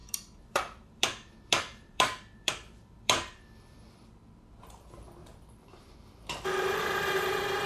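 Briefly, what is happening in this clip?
Cordless power tool run in three short bursts.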